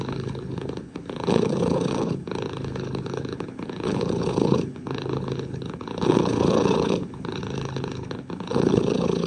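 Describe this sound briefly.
Tabby cat purring steadily.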